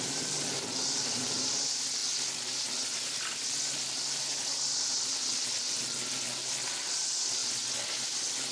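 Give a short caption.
Stihl FSA 135 R battery-powered trimmer running steadily as it cuts through tall weeds: a continuous high hiss over a steady low electric hum.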